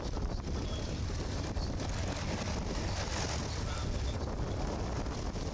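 The Lockheed 12A Electra Junior's twin Pratt & Whitney R-985 Wasp Junior radial engines drone steadily overhead in flight, with wind buffeting the microphone.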